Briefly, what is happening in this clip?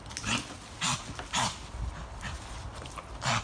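Pocket bully dog making short, sharp snorts and grunts as it tugs at a branch still attached to a tree.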